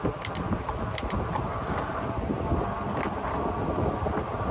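Wind rushing over the microphone of a moving e-bike, with a faint steady whine and a few sharp clicks about half a second, one second and three seconds in.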